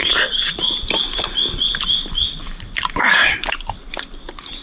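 Biting into and chewing a chunk of wild honeycomb, with many small wet clicks and crunches and a louder mouth noise about three seconds in. A high chirp repeats about three times a second behind it.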